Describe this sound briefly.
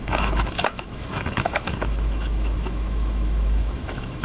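Mechanical clicks of a Canon PowerShot S5 IS compact camera taking still pictures while it records video.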